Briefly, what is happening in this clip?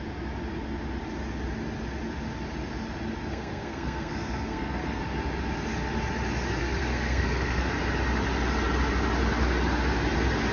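NSW TrainLink Xplorer diesel railcar set arriving at the platform, its diesel engines running with a steady low hum.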